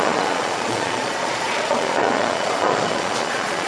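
Kempton's giant triple-expansion steam pumping engine running: a continuous mechanical clatter and rush from the turning crank and connecting rods, swelling in a heavier beat every second or so, with a sharp click now and then.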